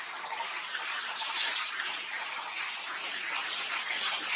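Grass rustling and scuffing as young macaques wrestle and roll in it: a steady scratchy hiss with a sharper rustle about one and a half seconds in.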